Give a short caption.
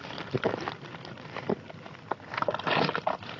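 Dry, fibrous log being pried and torn apart by hand: irregular cracking, snapping and crunching of splitting bark and fibres.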